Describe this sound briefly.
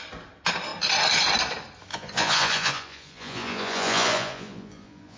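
Ceramic plates and glass bowls clattering and clinking as they are handled, with a series of loud crashes of glass being smashed against a wooden table.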